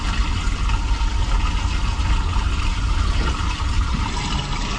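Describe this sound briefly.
Steady rush of running water with a low rumble underneath.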